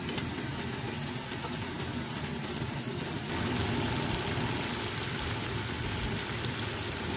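Spiced onion-tomato masala sizzling and simmering in a cooking pot over a fire, over a steady low rumble. The sizzle gets louder about three and a half seconds in, as more raw pigeon pieces go into the pot.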